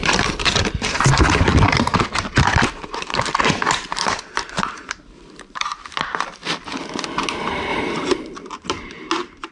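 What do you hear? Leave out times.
Thin black plastic sheet crinkling and rustling in the hands as it is worked around an electric motor's magnet rotor, the rotor's makeshift protective cover. It comes in irregular crackly bursts with brief pauses.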